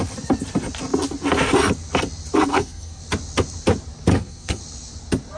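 Steel square-tube shelf bracket being worked into a hollow wooden floating shelf: a series of irregular knocks and clanks of metal against wood.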